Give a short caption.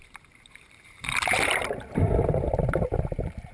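Water noise heard through a submerged diving camera: irregular swishing and gurgling as the diver swims.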